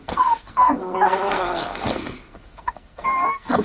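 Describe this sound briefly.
Young puppies whimpering and squeaking: many short, high whines, some wavering up and down.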